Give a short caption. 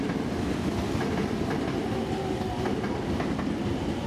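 Tobu 10030-series electric commuter train running away over the tracks and pointwork, a steady rumble with faint clicks of wheels on rail joints.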